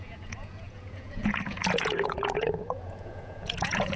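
Shallow sea water sloshing and splashing around a camera held at the water's surface, with a gurgle and a burst of splashing in the middle and sharp clicks about one and a half seconds in and near the end.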